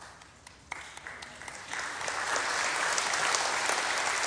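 Audience applauding: a few scattered claps at first, swelling into full applause about two seconds in.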